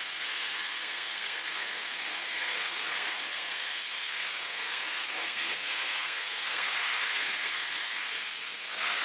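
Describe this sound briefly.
Harbor Freight plasma cutter's torch cutting through a steel I-beam.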